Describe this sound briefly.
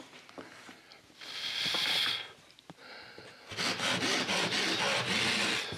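A few light wooden clicks and a brief scrape as a notched wooden muntin is handled on a lattice frame.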